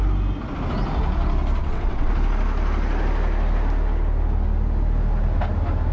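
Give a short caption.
City street sound picked up while walking.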